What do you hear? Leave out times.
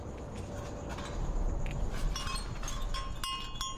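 Metal clinking and rattling of a padlock and latch being worked on a wrought-iron gate.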